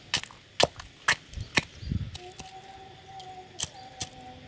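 Eggshells being pounded to pieces in a dried coconut-shell half: a series of sharp knocks, about two a second, seven in all with a short pause in the middle.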